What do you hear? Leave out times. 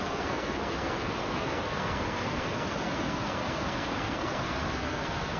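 River water rushing steadily over a rocky bed.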